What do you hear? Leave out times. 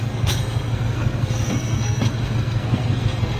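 Diesel-hauled train running steadily, heard from an open window on the train: a continuous low drone of engine and wheels on rail, with a few sharp clicks from the track.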